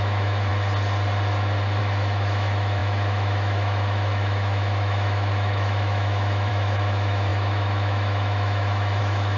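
Axminster Craft wood lathe running steadily with a strong, even low hum, the spinning pen blank being buffed with a paper towel to take off excess polish.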